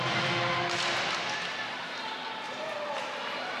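Ice hockey arena sound during live play: a steady murmur of crowd and voices, with skates on the ice and a couple of sharp stick-and-puck clicks near the start and about a second in.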